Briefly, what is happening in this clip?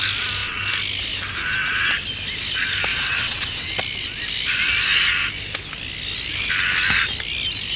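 A colony of azure-winged magpies giving harsh alarm calls over and over, several birds at once, as they mob a ladder snake climbing to their nest.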